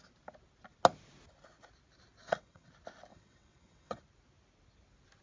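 Thin metal pickup cover being handled and set down: a few sharp clicks and taps, the loudest about half a second in.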